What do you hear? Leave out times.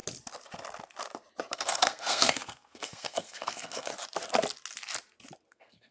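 Foil and plastic trading-card pack wrappers being torn open and crinkled by hand. It starts as lighter rustling.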